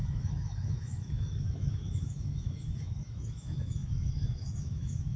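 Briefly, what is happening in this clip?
Wind rumbling on the microphone, the loudest sound.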